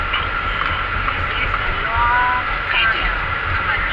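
Steady low rumble of a car's engine and tyres heard from inside the cabin while driving through a long road tunnel.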